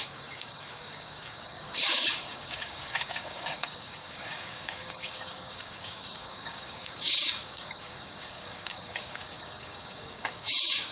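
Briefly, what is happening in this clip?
Crickets trilling steadily at a high pitch. Four short, louder bursts of noise and a few sharp clicks come through over it.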